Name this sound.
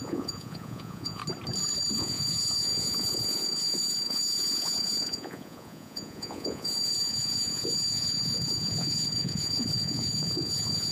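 fishing reel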